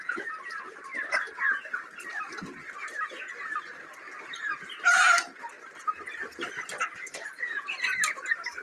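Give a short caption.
A flock of white broiler chickens peeping and clucking in a continuous, busy chatter.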